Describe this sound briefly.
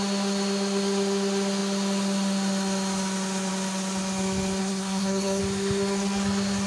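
Bosch random orbit sander running steadily at full speed against the edge of a wooden table top.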